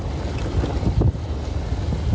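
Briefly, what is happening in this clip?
Motorbike running at low speed on a rough dirt road.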